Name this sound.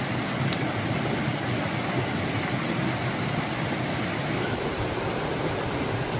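running water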